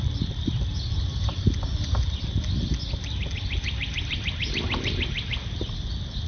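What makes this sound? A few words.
outdoor ambience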